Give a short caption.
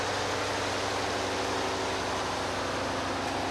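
Large diesel engine running steadily, heard loud and close inside the engine room of a DB class 601 (VT 11.5) TEE power car.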